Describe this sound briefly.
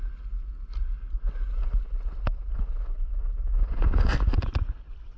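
Wind buffeting a camera microphone held at water level, with water sloshing and slapping against a stand-up paddleboard and several sharp splashes.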